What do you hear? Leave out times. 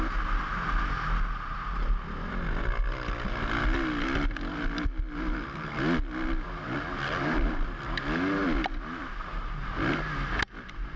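Motocross bike engine heard close up from on board, revving up and dropping back again and again as the rider works the throttle and gears around the track, with scattered sharp knocks.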